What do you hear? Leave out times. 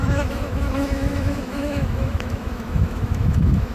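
Yellow-faced bumblebee (Bombus vosnesenskii) queen buzzing.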